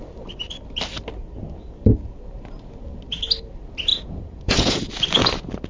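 Caged European goldfinches giving short, scattered chirps. A single thump comes about one and a half seconds in, and a brief rustle near the end.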